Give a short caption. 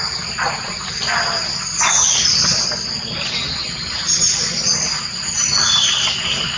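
Forest ambience: a steady high insect drone.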